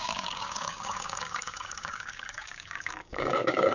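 Liquid running in a steady stream, like a drink being poured or dispensed. About three seconds in it cuts off and a steady mechanical hum with several held tones takes over.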